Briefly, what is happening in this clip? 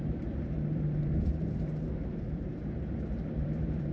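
Bus engine and tyre noise heard from inside the moving bus.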